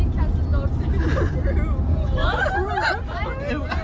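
Steady low rumble of a coach bus driving, heard from inside the passenger cabin, under a group's chatter and laughter.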